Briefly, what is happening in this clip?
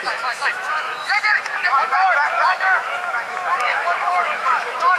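Overlapping, unintelligible shouts and calls from lacrosse players and sideline spectators, rising and falling throughout.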